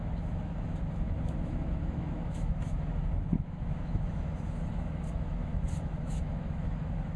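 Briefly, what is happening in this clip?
Steady low rumble of an idling engine.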